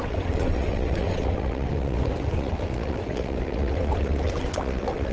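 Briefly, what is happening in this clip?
Steady rush of a shallow river flowing over stones.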